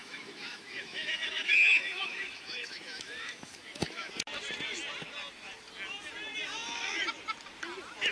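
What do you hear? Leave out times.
Players shouting and calling to one another across an Australian rules football field, the voices thin and distant.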